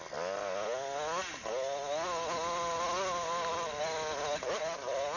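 Two-stroke KTM TPI enduro motorcycle engine revving up and down under load on a steep rocky climb. It cuts off suddenly near the end.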